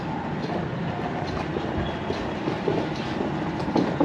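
A train running past, a steady rumble without a clear start or stop.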